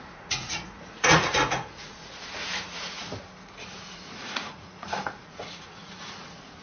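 Metal clatter of a stainless steel dough scraper knocking against a metal baking pan on a wooden cutting board, loudest about a second in, followed by a few lighter knocks and scrapes as the scraper is pushed under the bake.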